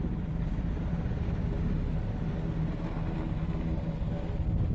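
A loud, steady low engine rumble.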